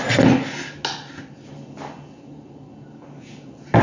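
A plastic blender jar and glass mug are handled on a tabletop, giving a loud knock about half a second in and two quick knocks close together near the end. A faint steady hum runs between them.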